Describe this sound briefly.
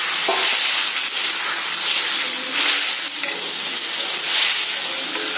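Hog plum (amra) chutney sizzling in a metal kadai while a metal spatula stirs and scrapes it in repeated strokes.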